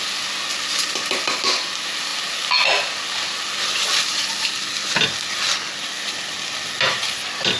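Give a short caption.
Silicone spatula stirring and scraping laksa paste as it fries in an enamelled cast-iron pot, over a steady low sizzle.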